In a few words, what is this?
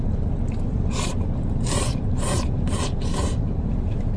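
noodle slurping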